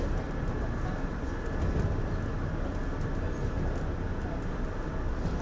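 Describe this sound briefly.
Running noise of a JR 117 series electric train heard from behind the driver's cab: a steady rumble of wheels on rail.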